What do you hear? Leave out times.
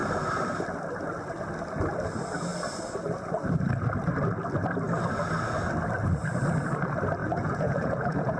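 Scuba diver's regulator breathing recorded underwater: a continuous muffled rush of water and bubbles.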